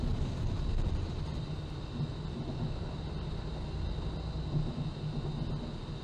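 Engine and road noise heard inside a moving city bus: a steady low rumble with a thin, steady high whine over it.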